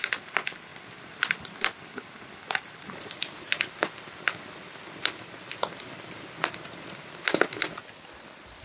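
Wood campfire crackling, with sharp irregular pops and snaps scattered through a quiet background; two of the loudest pops come close together near the end.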